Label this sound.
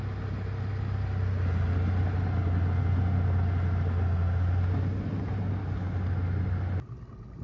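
bulldozer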